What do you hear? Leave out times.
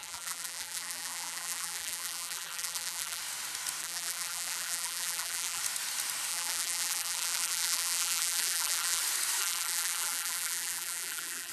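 N gauge model train (GreenMax Keikyu New 1000 series) running on TOMIX track: a steady high hiss of metal wheels rolling on the rails, with fine rapid clicking.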